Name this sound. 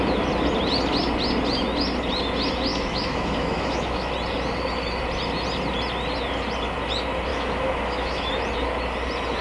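bird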